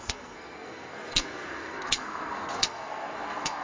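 Snap-off utility knife whittling a wooden stick to a point: five sharp clicks of the blade's carving strokes over a soft scraping hiss.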